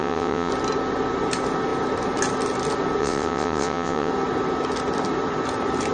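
A wok of crabs and vegetables cooking on an induction hob: a steady hiss and hum with scattered small pops and crackles.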